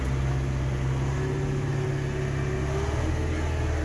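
David Brown 1490 tractor's four-cylinder diesel engine running as the tractor drives along, heard from inside the cab, with a whine that rises a little and eases back with engine speed.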